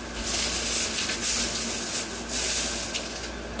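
Plastic grocery bag rustling and crinkling in several irregular bursts as it is handled.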